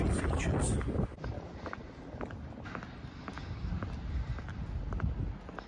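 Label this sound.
wind noise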